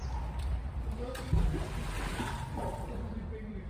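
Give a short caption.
Canal water lapping and sloshing at the towpath edge.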